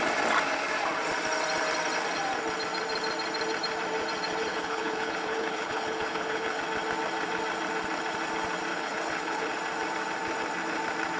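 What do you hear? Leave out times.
Metal lathe turning a connecting-rod blank, with the cutting tool taking metal off the spinning bar.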